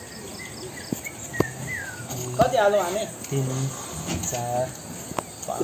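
People's voices talking indistinctly, after a quieter stretch with a few faint high chirps and sharp clicks.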